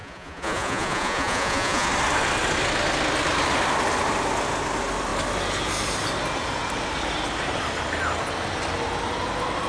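Street traffic noise that comes in suddenly about half a second in and stays loud and steady, with a siren's wavering tone rising near the end.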